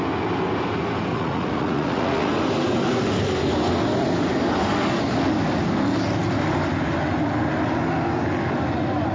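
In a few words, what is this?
race cars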